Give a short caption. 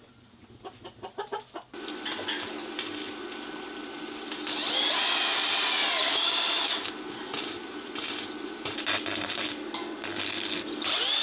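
Cordless drill working on a welded steel tube frame, running in three long, loud runs with a high metallic squeal that rises and falls.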